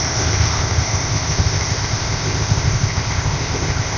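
Freshly rebuilt Yamaha Mio scooter's single-cylinder four-stroke engine idling with a steady, even pulse on its test run after reassembly.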